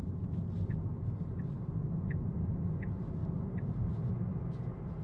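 Steady low tyre and road hum inside a 2024 Tesla Model 3 cabin on the move. Over it, a soft tick comes about every three-quarters of a second from the turn-signal indicator and stops about four seconds in.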